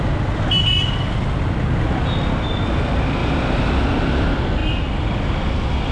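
Street traffic: a steady low rumble of vehicles, with a few short high-pitched horn toots.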